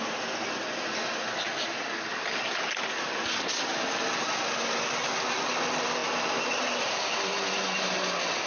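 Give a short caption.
Model railway trains running on a layout: a steady whirring of the small electric locomotive motors and the rattle of wheels on sectional track.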